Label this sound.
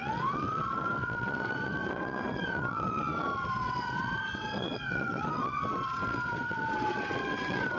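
police siren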